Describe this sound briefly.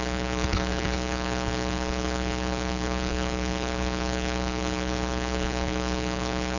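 Steady electrical mains hum with a buzzy stack of overtones, unchanging throughout.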